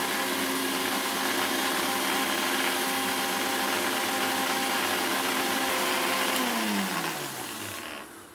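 Electric blender running steadily at speed, blending liquid milk. About six and a half seconds in it is switched off and the motor's whine falls in pitch as it spins down.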